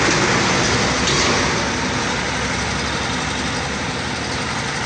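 Road traffic passing: the engines and tyre noise of cars and motorcycles, growing quieter over the first two seconds and then steady.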